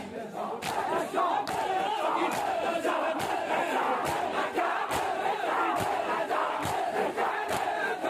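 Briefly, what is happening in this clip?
Large crowd of men chanting a mourning noha together while beating their chests in matam, the open-hand slaps on bare chests landing in a steady, even rhythm under the many voices.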